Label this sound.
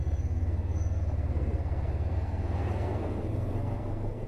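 motorcycle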